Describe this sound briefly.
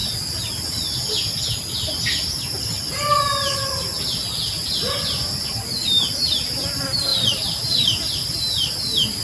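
Outdoor ambience.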